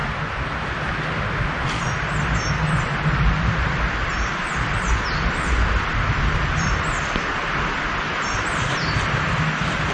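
Forest ambience: small birds chirping many times with short, high, falling notes over a steady rustling background.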